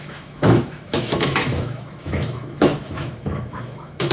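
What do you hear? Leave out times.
A series of sharp knocks and clatters from a metal cooking pot and its lid being handled and lifted off a gas stove.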